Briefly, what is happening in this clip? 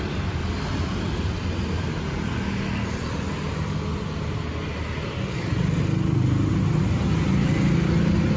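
Street traffic: cars and motor scooters driving past with a steady engine and road-noise rumble.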